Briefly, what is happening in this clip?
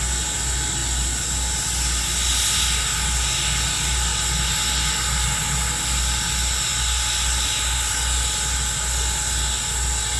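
Norfolk & Western 475, a 4-8-0 steam locomotive, standing with steam up.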